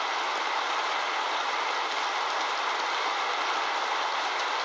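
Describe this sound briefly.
Steady rainfall, an even unbroken hiss.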